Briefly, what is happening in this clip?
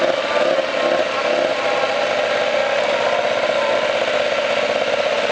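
Ducati Desmosedici MotoGP bike's V4 engine running at a steady idle.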